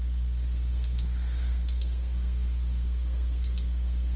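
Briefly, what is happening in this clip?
Several sharp clicks of a computer mouse, some in quick pairs like double-clicks, over a steady low electrical hum.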